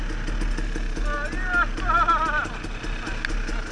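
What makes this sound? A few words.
motorcycle engine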